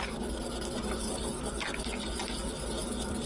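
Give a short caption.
Paintbrush mixing red paint in a plastic palette well: faint scratchy brushing with a few soft ticks of the brush against the plastic.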